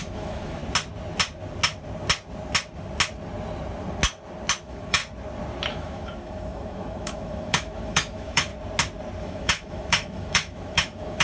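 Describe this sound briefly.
Hand hammer forging red-hot bearing steel on a small steel stump anvil, drawing out a straight razor blade.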